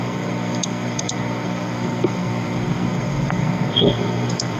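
A handful of faint, sharp computer mouse clicks, a couple of them in quick pairs, over quiet room tone.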